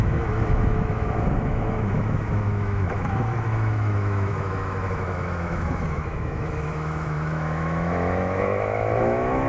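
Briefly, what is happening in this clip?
BMW S1000R's inline-four engine under way, its revs repeatedly rising and falling as the bike pulls through the gears.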